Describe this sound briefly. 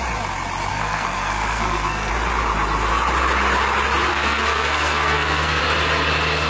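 A motor vehicle's engine running.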